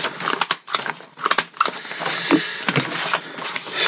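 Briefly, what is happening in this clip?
Rustling and crackling handling noise close to the microphone, with many sharp clicks scattered irregularly through it.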